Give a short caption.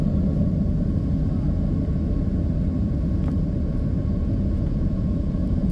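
Steady loud rumble of a Boeing 767-300's engines and rushing air, heard inside the passenger cabin, with a faint steady whine above it.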